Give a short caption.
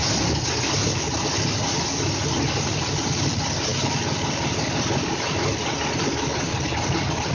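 Big-block Chevrolet V8 on an engine dyno, running steadily on its first start-up.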